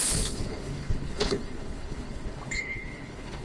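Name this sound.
hiss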